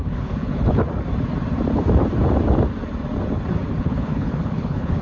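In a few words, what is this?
truck engine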